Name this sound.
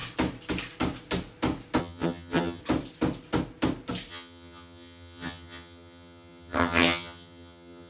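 hammer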